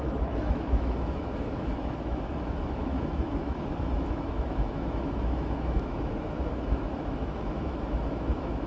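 A steady low rumbling background noise, with a chef's knife chopping cabbage on a plastic cutting board in small irregular taps.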